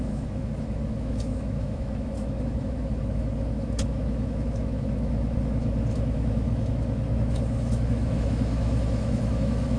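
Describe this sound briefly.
Truck's diesel engine running with road and tyre noise, heard from inside the cab while driving; the engine note changes a couple of times as the speed varies.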